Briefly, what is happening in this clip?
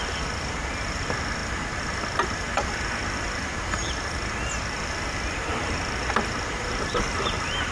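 High insect trill pulsing evenly on and off.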